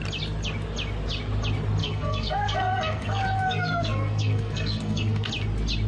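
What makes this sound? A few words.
bird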